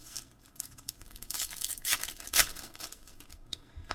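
A 2018 Topps Finest baseball card pack being torn open by hand, its wrapper crinkling in a few rustling bursts, with the loudest tear about two and a half seconds in.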